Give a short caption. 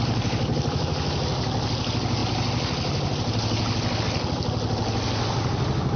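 Small fishing boat's engine running steadily under way, with water rushing along the hull and wind on the microphone.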